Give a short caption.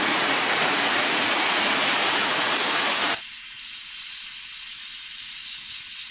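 Abrasive blasting nozzle spraying medium-grit glass media onto a steel car body shell: a steady hiss. It is thin and high for most of the stretch.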